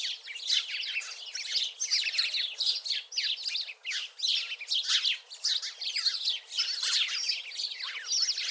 Sound effects > Animals
Flock of sparrows chirping. Location: Poland Time: November 2025 Recorder: Zoom H6 - SGH-6 Shotgun Mic Capsule